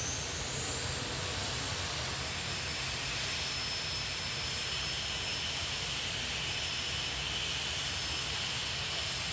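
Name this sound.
jet engine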